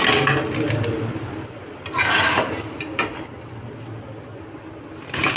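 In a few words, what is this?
skimmer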